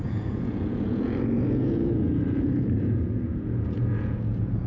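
A passing vehicle: a low traffic rumble that swells about one and a half seconds in and then fades. A few light clicks come near the end.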